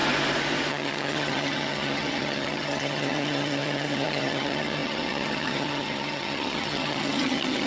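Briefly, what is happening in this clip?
Lexus LC500's 5.0-litre V8 idling steadily.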